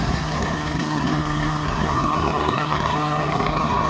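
HPI Baja 5B's 29cc two-stroke engine idling steadily, holding an even pitch with no revving.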